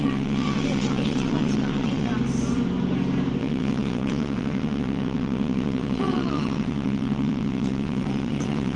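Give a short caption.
ADL Enviro 400 bus engine running steadily as the bus drives along, heard from inside the passenger cabin.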